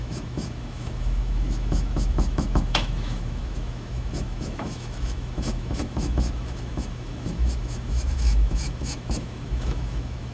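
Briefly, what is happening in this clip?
Pencil drawing on paper.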